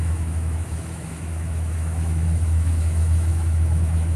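Motorboat engine running steadily under way, a low even hum that dips briefly about a second in and then comes back up.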